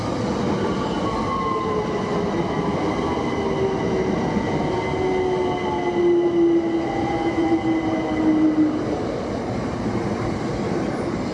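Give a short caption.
Southeastern Class 376 Electrostar electric multiple unit slowing as it runs into the platform: wheels rumbling on the rails, the traction motors' whine falling in pitch as it brakes, and a high squeal that comes and goes.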